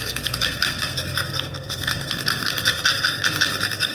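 Rapid back-and-forth scrubbing on the keypad contacts of a button phone's circuit board, about seven strokes a second. The contacts are wet with cleaning liquid, and the scrubbing takes off the grime that keeps the keys from working.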